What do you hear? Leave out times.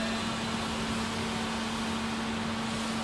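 Injection moulding machine running during a preform mould test, giving a steady low hum over constant machine noise.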